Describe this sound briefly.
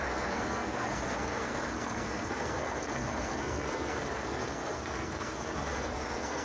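1915 Bing gauge 1 spirit-fired live steam locomotive running along its track with a steady hiss of steam. The hiss includes steam leaking from the front of the locomotive.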